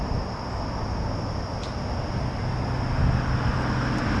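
Outdoor ambience: a steady low rumble that grows slightly louder toward the end, under a thin, steady, high insect hum.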